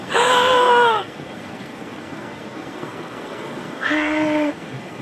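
A woman's short wordless vocal sounds: a higher-pitched one about half a second in, a lower one about four seconds in, and a faint third near the end. Under them, the steady rush of a stream.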